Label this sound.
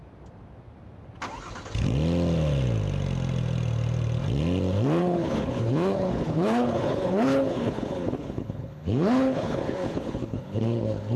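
car exhaust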